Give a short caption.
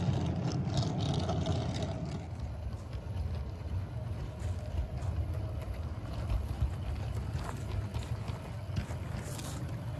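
Battery-powered 16mm-scale model train running on garden-railway track, a steady rumble of its wheels on the rails.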